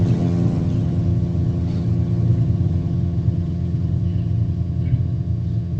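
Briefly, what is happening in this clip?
Steady low electrical hum with a stack of overtones, a constant buzz.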